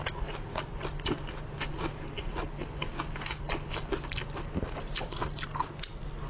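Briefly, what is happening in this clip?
Close-miked eating: wet chewing and crunchy bites of lettuce leaf.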